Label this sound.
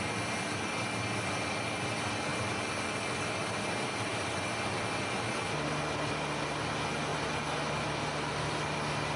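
kiln fan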